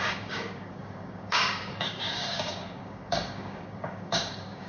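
Metal offset spatula scraping through sponge batter on a metal baking tray, with three sharp metallic knocks against the tray, the loudest about a second in.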